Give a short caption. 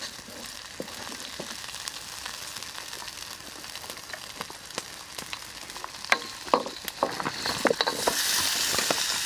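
Garlic and chili frying in oil in a wok, with a wooden spoon scraping and clicking against the pan.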